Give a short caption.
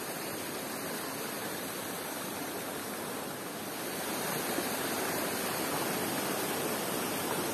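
Steady rush of a mountain stream pouring over small waterfalls among boulders.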